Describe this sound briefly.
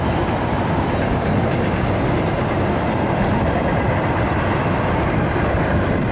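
Double-stack intermodal freight train's well cars rolling past at steady speed: the continuous noise of steel wheels on the rails, even in level throughout.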